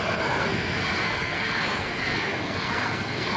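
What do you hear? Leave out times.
DB Class 442 Talent 2 electric multiple unit passing at speed.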